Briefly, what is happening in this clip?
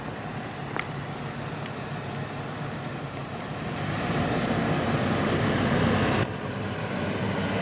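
An SUV driving slowly past on asphalt, its engine and tyre noise swelling as it comes close.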